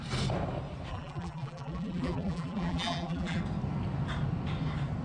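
Restaurant room noise: a steady low hum with scattered short clinks and clatter.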